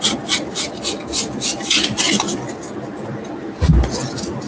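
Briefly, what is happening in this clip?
Stack of baseball trading cards being flipped through one by one by hand.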